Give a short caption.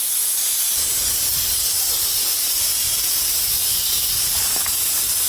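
Gravity-feed paint spray gun hissing steadily as compressed air sprays paint onto a metal gate.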